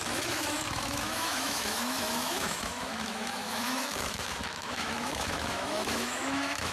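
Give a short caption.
Drift car engines, among them a VR6-swapped BMW E36's narrow-angle V6, revving up and down over and over through long slides, with tyres squealing.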